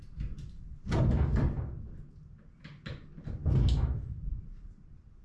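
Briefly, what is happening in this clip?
Steel car roof, cut free from a 1962 Willys wagon body, clanking and knocking as it is shifted by hand on its cut pillars.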